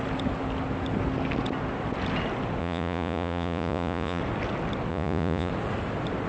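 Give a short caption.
Steady low engine hum from the icebreaker Shirase and its tugboats, under a constant rush of wind on the microphone.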